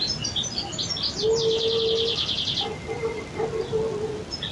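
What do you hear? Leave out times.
A small songbird singing two phrases of quick, high, varied notes, the first ending in a fast trill. Faint.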